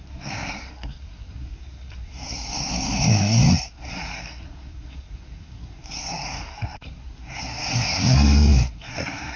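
A sleeping woman snoring: two loud snores, one about two and a half to three and a half seconds in and one about seven and a half to eight and a half seconds in, each swelling and then stopping sharply, with softer breaths between them.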